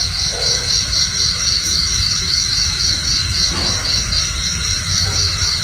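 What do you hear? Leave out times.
Insects calling in a steady, high-pitched, finely pulsing chorus, over a low background rumble.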